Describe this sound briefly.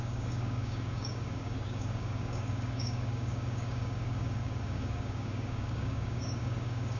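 Road traffic passing.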